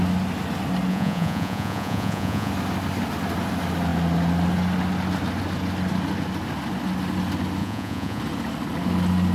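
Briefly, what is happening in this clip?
Diesel engines of Kubota rice combine harvesters running.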